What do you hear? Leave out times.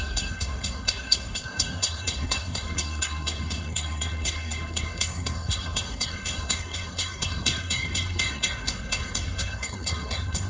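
Approaching diesel train at a grade crossing.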